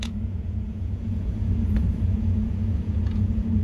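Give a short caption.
Rescue boat's outboard motor running steadily at idle in neutral during a routine test start-up.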